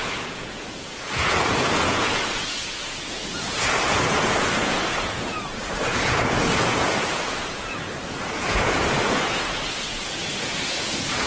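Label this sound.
ocean waves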